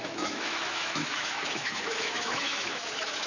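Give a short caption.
Water running steadily with a splashing hiss.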